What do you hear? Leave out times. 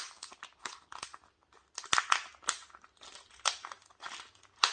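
Foil wrappers and lids of Kinder Joy eggs torn and crinkled by hand in repeated bursts of crackling, with short plastic clicks from the egg halves and toy capsule.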